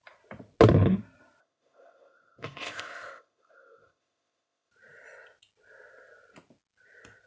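Handling noises at a craft table: one dull knock about a second in, then a quieter scrape near three seconds and faint rustles as fingers press string and a flattened aluminium coffee capsule together.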